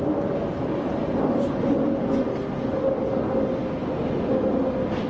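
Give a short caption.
An ICE electric high-speed train rolling slowly past over the station pointwork.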